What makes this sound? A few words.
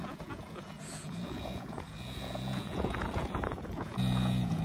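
ATV engine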